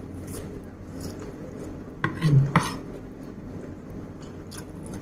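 Metal spoon clinking and scraping against a ceramic plate as spicy seafood salad is scooped up, with a few light clicks early and the loudest cluster of clinks about two and a half seconds in.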